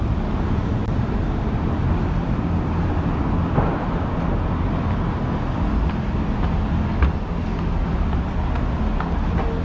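Steady city street traffic noise. In the second half, single sharp footsteps begin, becoming more frequent near the end as they go down the subway entrance stairs.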